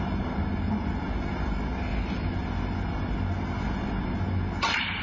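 Snooker cue tip striking the cue ball near the end, followed about half a second later by a sharper click of ball on ball, over the low steady hush of an arena.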